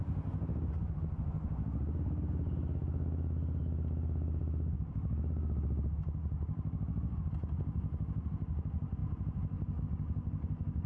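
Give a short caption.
Motorcycle engine running while riding, heard from on the bike.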